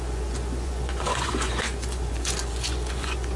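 Light, scattered clicks and taps of hands rummaging for metal head pins among small jewelry-supply boxes, with one sharper click about one and a half seconds in and a quick cluster of clicks near the end.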